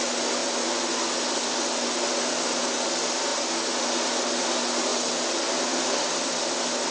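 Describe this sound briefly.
Gravity-feed air spray gun hissing steadily as it atomizes paint, over a steady machine hum.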